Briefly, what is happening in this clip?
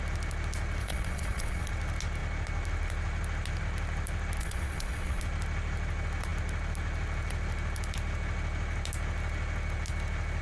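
Fire crackling.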